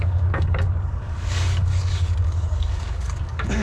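Ratchet of a click-type torque wrench being worked on a rear wheel hub nut, giving a few sharp clicks over a steady low hum. The nut is being pulled toward 214 ft-lb and the wrench has not yet reached its setting.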